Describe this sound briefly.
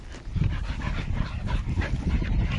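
Dogs panting and scuffling as they jump about up close, excited in play.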